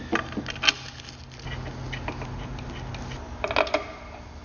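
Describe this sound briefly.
Cordless drill-driver on a socket extension running bolts into an automatic transmission's bell housing in a series of short bursts, each rising in pitch as the motor spins up.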